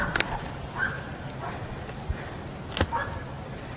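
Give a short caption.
Bee smoker being puffed: about six sharp bellows clicks, each with a short rush of air, spread irregularly. A steady high insect trill runs underneath.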